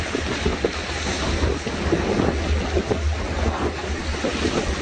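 Wind buffeting the microphone in a heavy, uneven rumble, over the wash of sea waves against the breakwater.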